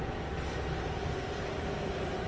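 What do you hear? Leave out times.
A car driving on a road, heard from inside the cabin.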